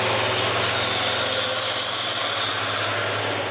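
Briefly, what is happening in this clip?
Heavy diesel trucks passing on a wet road, engines running under load with steady low drones, over a constant hiss of tyres on wet tarmac.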